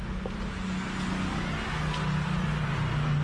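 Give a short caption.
Motor vehicle engine on the road outside.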